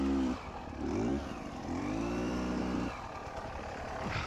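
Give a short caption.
Beta 200RR two-stroke dirt bike engine revving up and down, the pitch rising and falling repeatedly.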